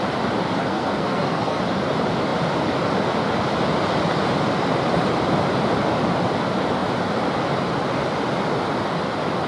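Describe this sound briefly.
Small surf waves breaking and washing up a sandy beach: a steady rushing hiss that swells and eases gently.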